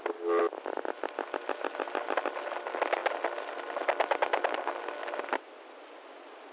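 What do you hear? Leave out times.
Telephone line noises on an old answering-machine tape as a long-distance caller hangs up: a steady tone.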